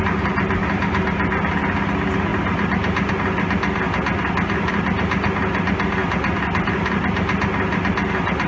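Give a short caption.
1923 Emerson 16-inch six-blade ventilator exhaust fan with a 50-cycle motor running steadily at low speed: a steady motor hum with a fast, even rattle from the rotor, the rotor racket, and a blade out of balance.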